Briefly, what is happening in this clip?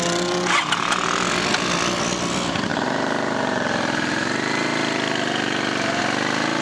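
Motorcycle engine pulling through the gears while riding, its pitch climbing and dropping back at each shift.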